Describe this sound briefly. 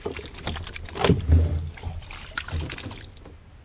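Water splashing and sloshing beside a Hobie Pro Angler kayak as a hand dips into the water and shakes off, with several sharp knocks and bumps against the kayak.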